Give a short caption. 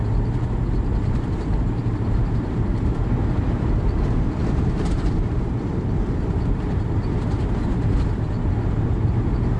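Semi-truck cruising at highway speed, heard from inside the cab: a steady low drone of engine and road noise.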